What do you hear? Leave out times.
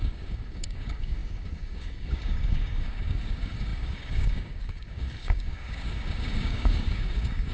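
Wind buffeting a helmet-mounted camera's microphone, with the tyres and frame of a mountain bike rumbling and rattling over a dirt trail at speed.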